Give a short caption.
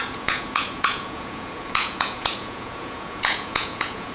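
A baby sucking his finger.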